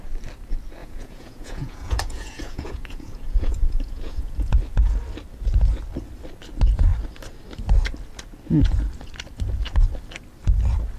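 Close-miked chewing of a mouthful of lettuce wrap with grilled meat: wet crunching and smacking, with scattered sharp clicks.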